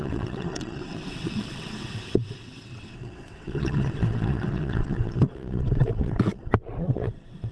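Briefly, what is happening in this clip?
A scuba diver breathing through a regulator underwater.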